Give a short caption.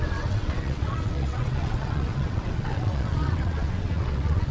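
Busy street-market ambience: background chatter from passers-by and vendors over a steady low rumble of passing traffic and motorbike engines.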